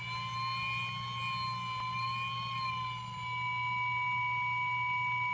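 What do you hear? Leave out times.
A small electric fan motor on the soldering rework bench running with a steady whine over a low hum.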